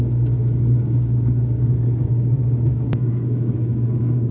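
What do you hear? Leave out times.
Passenger airliner cabin noise: a loud, steady low engine drone with air hiss.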